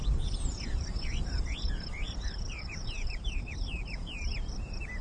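Outdoor grassland ambience: small birds calling in many short, quick, falling chirps over a steady, high pulsing trill, with a low rumble underneath.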